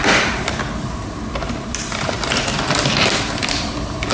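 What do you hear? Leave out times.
Scattered light clicks and taps of plastic toy letters being handled and pressed into a plastic alphabet case, with some rustling of the plastic bag the letters are kept in.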